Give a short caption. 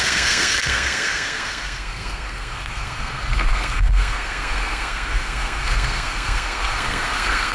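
Rushing whitewater of river rapids heard from a packraft running them.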